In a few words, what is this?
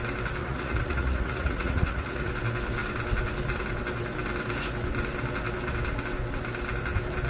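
room tone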